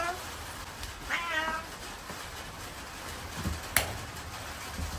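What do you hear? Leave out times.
Domestic cat meowing.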